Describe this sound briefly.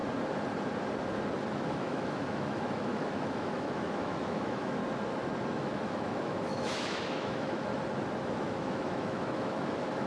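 AS-02 metro train standing at a station platform, its ventilation and auxiliary equipment giving a steady hum with a few faint steady tones.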